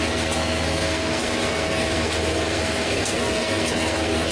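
Steady background hum with a faint constant whine. A few light clicks sound as the laptop's hard disk is handled in its bay.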